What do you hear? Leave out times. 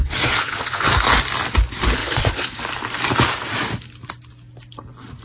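White plastic poly mailer and the plastic wrap inside it crinkling and tearing as they are pulled open by hand.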